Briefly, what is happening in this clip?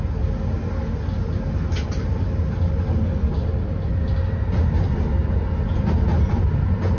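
Newag Dragon electric locomotive running along the line.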